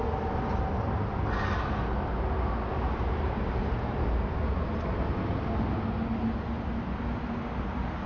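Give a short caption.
Steady rumble of road traffic, with a few light knocks.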